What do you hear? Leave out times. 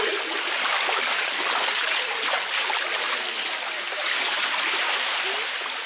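River water running and splashing: a steady rush with many small, sharp splashes.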